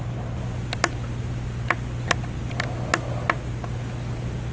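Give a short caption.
About nine sharp, short clicks at uneven intervals, some in close pairs, over a steady low hum.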